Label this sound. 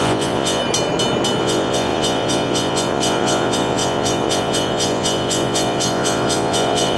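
crossing bell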